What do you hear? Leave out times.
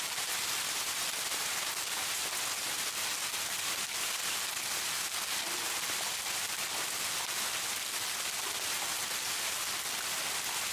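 Soft steady rain ambience: an even hiss of rain falling on a surface with scattered drops.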